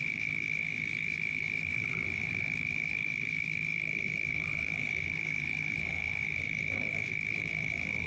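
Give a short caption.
Night frog chorus: low croaking pulses, over a steady high-pitched drone, with faint short chirps scattered through.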